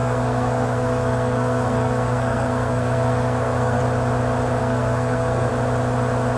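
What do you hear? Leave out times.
Steady low electrical hum with a faint hiss, mains hum picked up in the recording.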